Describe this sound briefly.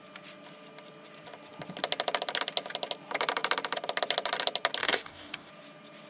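Plastic welding iron's hot tip working melted polyethylene rod into the repair on a polyethylene tank.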